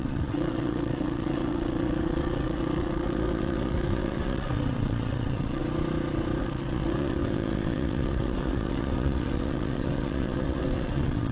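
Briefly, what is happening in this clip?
KTM 350 EXC-F single-cylinder four-stroke dirt bike being ridden, its engine note holding steady and dipping briefly a few times.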